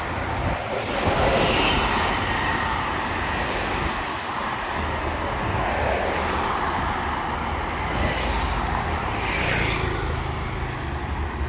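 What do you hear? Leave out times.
Steady road traffic noise with a continuous low rumble. Three vehicles pass louder.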